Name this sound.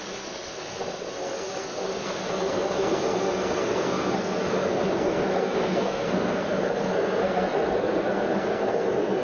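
steam locomotive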